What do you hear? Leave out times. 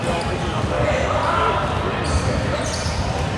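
Basketball bouncing on a hardwood gym floor during a youth game, with the indistinct voices of players and spectators echoing in the large hall.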